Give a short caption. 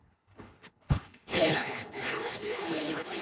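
Sheet-metal panels of a 1967 Chevy C10 cab scraping and rubbing against each other as the panel is handled from behind.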